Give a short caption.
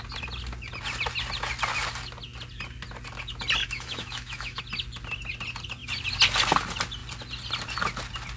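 A flock of young chickens cheeping continuously in a dense chatter of high peeps.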